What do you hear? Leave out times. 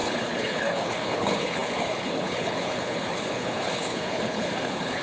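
Steady rattling mechanical running noise of machinery.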